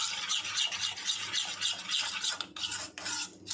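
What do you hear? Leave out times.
A metal spoon stirring a thick mayonnaise-based sauce in a bowl: quick repeated wet scraping strokes against the bowl's sides.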